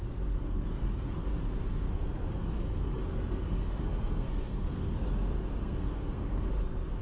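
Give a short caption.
Car cruising at highway speed, heard from inside the cabin: a steady rumble of tyres on the road with engine hum.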